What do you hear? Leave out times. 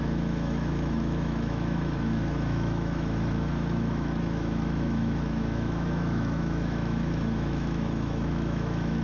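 Commercial walk-behind lawn mower's engine running steadily at cutting speed while it mows grass, heard close up from behind the handlebars.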